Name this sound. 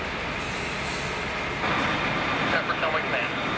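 fire truck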